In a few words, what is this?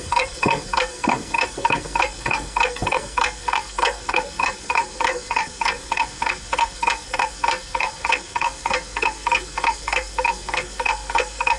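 clock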